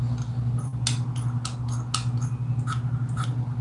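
A run of light, sharp clicks at an uneven pace, about two or three a second, over a steady low hum.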